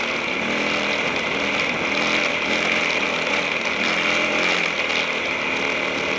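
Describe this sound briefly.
Off-road motorcycle engine running under load on a steep, rocky uphill climb, its pitch wavering with the throttle.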